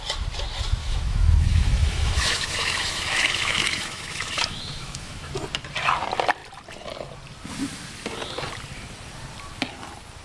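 Warm water poured from a steel bucket into a pan of curry, splashing and trickling for a couple of seconds, followed by a few knocks of a ladle in the pan.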